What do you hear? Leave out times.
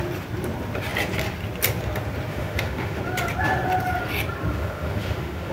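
Mostly quiet handling of an opened laptop: faint scattered clicks and taps as the keyboard is lifted out and plastic parts are touched.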